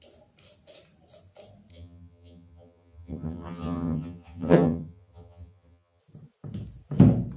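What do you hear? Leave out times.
Handling noise as an Asahi 18-inch industrial stand fan's motor housing is fitted onto its pole: scattered small clicks and rattles of plastic and metal parts.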